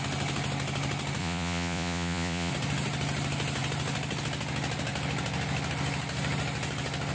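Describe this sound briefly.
Sawmill band saw running steadily as its blade rips lengthwise through a log to cut off a slab, a constant machine drone with a low hum.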